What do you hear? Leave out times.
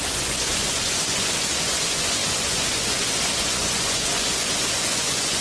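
Heavy rain pouring down: a steady, dense hiss of rain on the wet street and roofs.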